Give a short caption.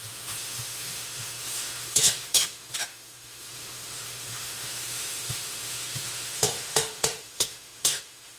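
Garlic, onion and tomatoes sizzling steadily in butter in a frying pan while a cooking utensil stirs them, knocking and scraping against the pan in irregular clusters of sharp clicks.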